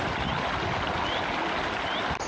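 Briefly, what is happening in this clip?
Mountain stream flowing: a steady rush of water.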